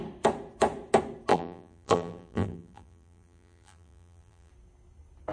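A run of hammer blows, about three a second and each with a short ring, knocking the lower control arm clevis down into position; they stop about two and a half seconds in, and one more knock comes near the end.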